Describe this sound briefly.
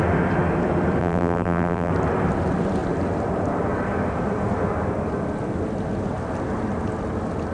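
Jet noise from a Boeing 747-400D's four General Electric CF6-80C2 turbofans at climb power just after takeoff: a low rumble that fades steadily as the airliner climbs away.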